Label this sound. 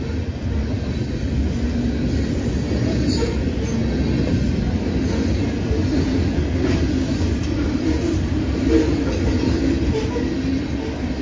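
freight train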